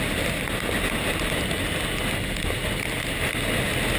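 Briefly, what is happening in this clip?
Squall rain and spray striking the camera housing in irregular sharp ticks over a steady rush of wind and sea.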